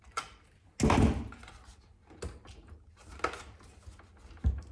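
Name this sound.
power drill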